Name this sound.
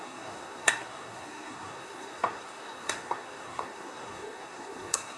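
spoon on dish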